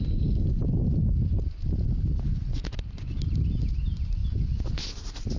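Wind buffeting the microphone of a handlebar-mounted phone as a bicycle rolls along pavement, a steady low rumble, with the bike and camera mount rattling in a run of small clicks and knocks. A brief louder rush of noise comes near the end.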